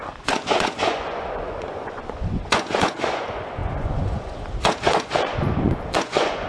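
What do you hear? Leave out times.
AR-style rifle firing a stage string.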